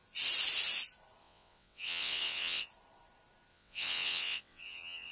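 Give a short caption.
Oxycan portable canned-oxygen can hissing in repeated spurts as its top valve is pressed to release oxygen into the cap mask for inhaling.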